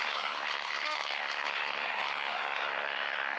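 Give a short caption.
Single-engine piston propeller aircraft running at high power, loud and steady with a low engine drone.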